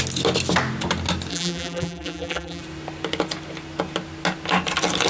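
Irregular light clicks and taps from hands and a pen-shaped tool handling the opened plastic body and flash circuit of a disposable camera.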